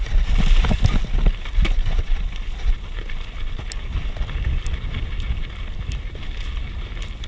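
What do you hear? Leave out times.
Mountain bike rolling along a rocky dirt trail: tyres over dirt and stones, the bike rattling and knocking on rocks, over a steady low rumble.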